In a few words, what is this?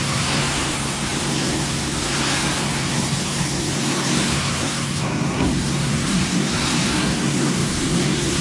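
carpet cleaner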